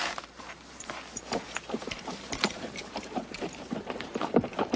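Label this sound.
horse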